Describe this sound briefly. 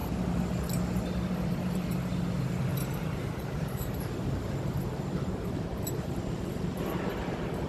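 Steady city street traffic noise.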